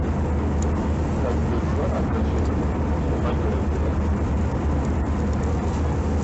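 Airliner cabin noise in cruise flight, heard from a window seat beside a wing-mounted jet engine: a loud, steady low rumble of engine and airflow that does not change.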